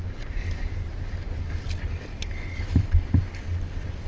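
Low rumble of wind on a head-mounted camera's microphone, with faint scuffs and clicks of gloved hands and boots on rock and dry grass. Two low thumps come about three seconds in, as boots land.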